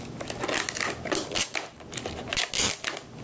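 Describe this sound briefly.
Stiff clear plastic clamshell packaging being cut open with scissors and handled: irregular crinkling and crackling of the plastic with sharp snips.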